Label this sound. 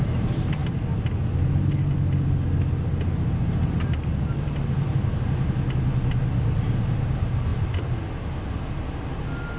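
bus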